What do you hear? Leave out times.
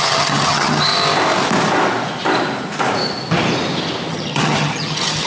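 A basketball is dribbled on a concrete court.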